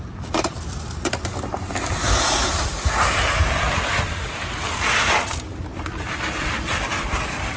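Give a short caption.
A plastic fertilizer sack being handled with rustles and knocks.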